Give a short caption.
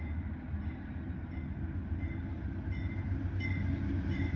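CSX track-geometry train's diesel locomotives approaching and running past.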